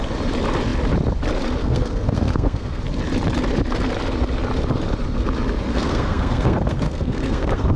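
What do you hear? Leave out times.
Heavy wind buffeting the microphone on a fast mountain-bike descent, with the tyres crunching over loose rocky gravel and the bike clattering on the bumps.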